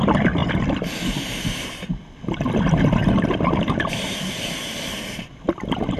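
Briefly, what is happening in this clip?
A scuba diver breathing through a regulator: a short hiss on each inhale.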